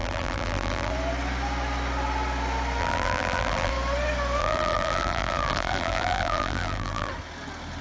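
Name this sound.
backhoe engine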